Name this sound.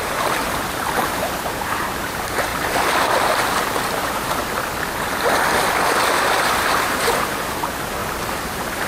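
sea waves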